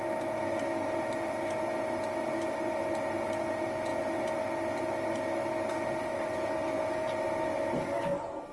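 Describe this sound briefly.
Thiel Duplex 158 milling machine running with a Wohlhaupter UPA5 facing and boring head, taking a facing cut on the plastic lawn mower housing: a steady mechanical hum and whine made of several constant tones.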